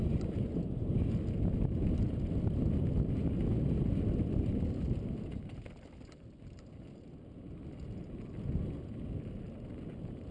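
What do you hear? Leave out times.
Wind buffeting a helmet-mounted camera's microphone together with the rumble and rattle of a downhill mountain bike running fast over a rocky dirt trail.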